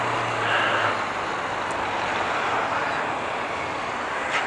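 Road traffic going by close to a stationary motorcycle as a steady rushing noise, with a low engine hum that fades out about a second in.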